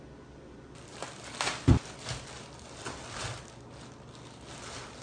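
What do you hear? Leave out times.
A plastic produce bag crinkling and rustling as apples are handled and taken out of it.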